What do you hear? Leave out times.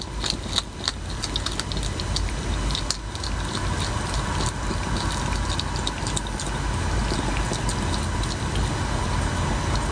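Hedgehogs crunching dry food from their feeding dishes: a constant, irregular patter of sharp clicks and crackles, over a steady low rumble.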